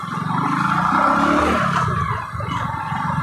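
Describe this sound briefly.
Motorcycle running on the move, with wind rushing over the microphone.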